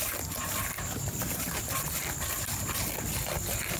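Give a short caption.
Goats feeding greedily on awar-awar (Ficus septica) leaves, heard close up: irregular chewing clicks and crackles with leaves rustling and tearing.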